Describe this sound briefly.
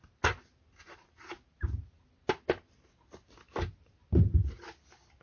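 Sticker residue being scraped and picked off a plastic vacuum cleaner handle with fingernails and a screwdriver tip: scattered short scratches and clicks.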